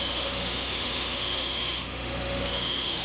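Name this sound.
angle grinder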